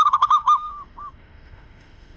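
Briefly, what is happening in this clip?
Zebra doves (perkutut) cooing: runs of quick, rapidly repeated notes, one run after another, with two birds sometimes calling over each other.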